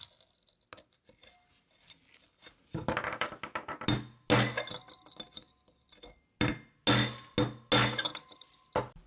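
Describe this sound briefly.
Rusty sheet-steel oil lamp parts clinking and scraping as they are handled and a metal screwdriver is worked against them to pry them apart. The sound comes in two irregular clusters of sharp clinks, with a quiet stretch between them.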